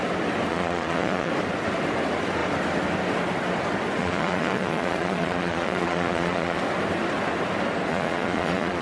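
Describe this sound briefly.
Heavy rain falling steadily, heard from inside a bus shelter, with no breaks or separate sounds.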